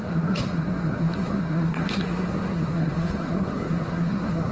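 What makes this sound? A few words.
cat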